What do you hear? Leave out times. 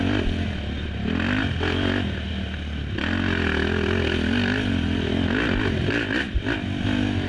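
Off-road dirt bike engine revving up and down continually as the rider works the throttle and shifts on tight single-track, close to the microphone. Frequent knocks and rattles come from the bike over the rough ground.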